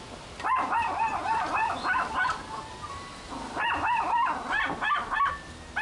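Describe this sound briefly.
A dog barking in three quick bouts of rapid, high yaps, with short pauses between them.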